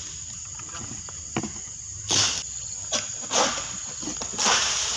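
A steady high insect drone, over which four short rustling swishes come in the second half as a long-pole harvesting sickle hacks and pulls at oil palm fronds.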